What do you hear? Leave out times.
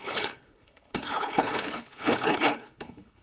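A long-handled metal oven tool scraping across the hearth of a wood-fired masonry oven and knocking against cast-iron pots.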